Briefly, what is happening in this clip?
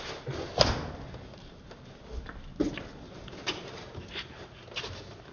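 Hands pressing, patting and wedging a foil-faced rigid foam insulation board into place against a steel building wall: a string of irregular thumps and taps.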